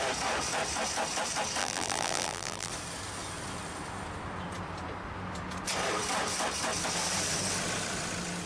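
Toyota Hilux 3-litre turbo diesel cranked by its starter off a portable jump-start pack, with the vehicle's battery bypassed, and starting twice: a couple of seconds of fast, even cranking and firing at the start, then again about five and a half seconds in, with the engine running between.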